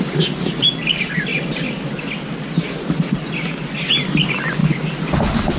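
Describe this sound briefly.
Small birds chirping in quick, short downward-slurred notes.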